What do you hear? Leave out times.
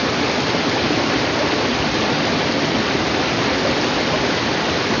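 Shallow stream running over rocks and stones, a steady rush of water.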